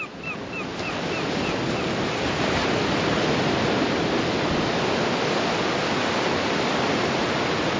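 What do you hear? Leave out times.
Ocean surf.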